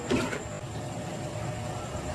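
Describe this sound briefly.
Spatula stirring sliced onions in a nonstick wok.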